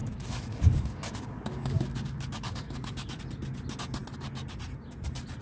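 Sponge dabbing and rubbing thin mortar onto the rough surface of a cement planter: a quick, irregular run of soft scratchy strokes.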